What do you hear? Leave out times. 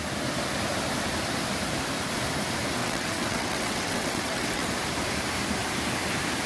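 Waterfall falling into a rock pool.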